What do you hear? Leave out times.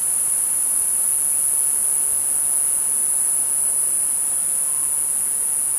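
Cicada singing: a loud, steady, high-pitched buzz that runs on without a break or change.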